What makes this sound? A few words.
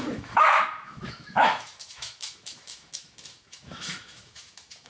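dog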